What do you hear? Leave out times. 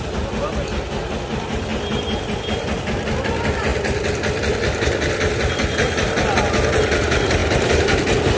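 Busy open-air market crowd: many voices talking at once over a steady low rumble.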